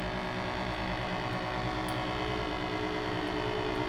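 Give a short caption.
Chromatic button accordion holding a dense, sustained drone of many notes at once, one middle note standing out steadily over a rumbling low register.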